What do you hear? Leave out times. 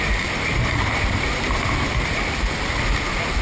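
Dragon boat under easy paddling: paddles dipping and water washing along the hull, with an irregular low rumble.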